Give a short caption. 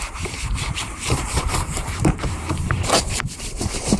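Microfibre wash mitt scrubbing over a foam-covered side-by-side's plastic bodywork and knobbly tyre, in irregular rubbing strokes with a couple of sharp clicks.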